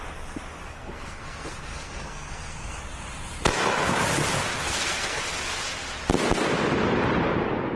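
Ground-launched firework firing: a fizzing fuse with small crackles, then two sudden bangs about two and a half seconds apart. Each bang is followed by loud hissing and crackling, which slowly fades after the second.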